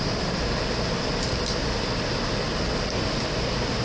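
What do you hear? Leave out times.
Steady background hiss of room noise, with a few faint, sharp clicks scattered through it.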